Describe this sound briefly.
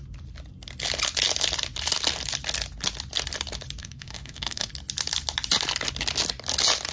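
Lorcana foil booster pack being torn open and its wrapper crinkled: a few brief rustles.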